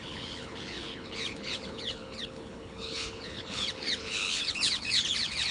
Garden of Remembrance, London Borough of Lewisham, London, UK - Ring-necked Paraket roost very close
This is slightly later at the thousand strong parakeet roost when it is beginning to quieten as night falls. It's easier to hear individual birds some of which are only a few meters away.